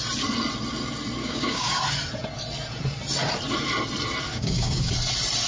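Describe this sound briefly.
Tap water running into a stainless steel sink while a sponge scrubs a utensil during hand dishwashing, with small scrapes and clinks.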